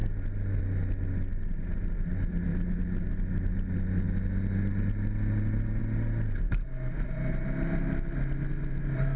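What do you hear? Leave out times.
Suzuki GSX-R600 inline-four engine running steadily under way down a winding road.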